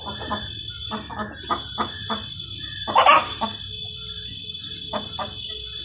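Native Kerala chickens (nadan kozhi) in a wire-mesh cage clucking in short quick runs. About three seconds in comes one much louder, sudden burst.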